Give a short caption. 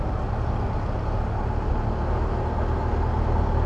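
Motorcycle engine running through city traffic, a steady low hum that shifts up and down in pitch as the bike changes speed.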